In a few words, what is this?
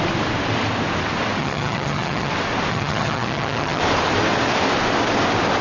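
surf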